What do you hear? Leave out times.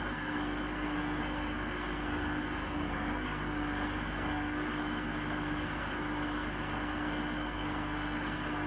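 Diesel train engine running with a steady drone and a constant hum, unchanging throughout.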